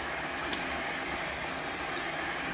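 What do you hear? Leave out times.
Anycubic Kobra 2 Max 3D printer running a print: a steady hum of fans and stepper motors driving the print head.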